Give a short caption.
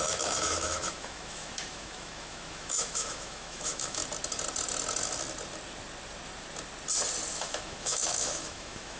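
NAO humanoid robot's arm joint motors whirring in short bursts while its hand drags a whiteboard marker across paper, the marker tip scratching with each stroke.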